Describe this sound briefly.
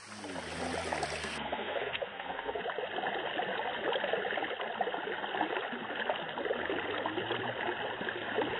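A thin, shallow flow of water trickling and running steadily over rock slabs into a pool, the falls running low on water.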